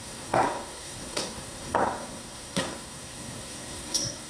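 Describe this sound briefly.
Casino chips being picked up and set down by hand: about a dozen sharp clay-chip clacks at uneven intervals, some with a brief high ring.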